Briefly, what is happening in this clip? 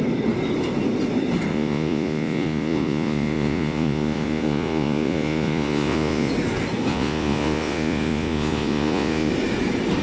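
Freight train of covered sliding-wall wagons rolling past close by: a steady, loud rumble of wheels on rail with faint high wheel squeal on top. The wagons are running over track that the uploader calls deformed.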